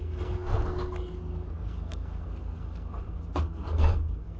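Steady low hum of an Alstom Citadis 302 tram, with a held tone that stops about one and a half seconds in. A few knocks and rattles come through the hum, the loudest about four seconds in.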